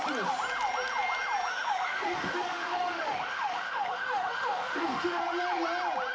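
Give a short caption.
Several police vehicle sirens sounding together.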